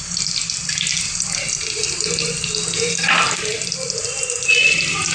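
Onion samosas deep-frying in a pan of hot oil: a steady bubbling sizzle with scattered crackles, early in the fry before they are turned.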